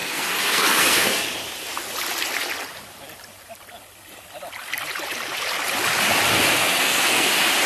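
Small sea waves lapping and washing up onto the beach. One swell comes about a second in, then a quieter lull, then a longer wash builds from about halfway.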